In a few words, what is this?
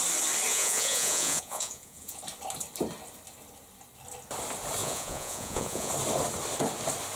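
water tap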